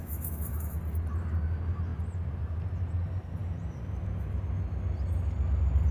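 Diesel locomotive engine running with a steady low rumble that grows louder over the last couple of seconds. A faint high whine rises slowly in pitch above it.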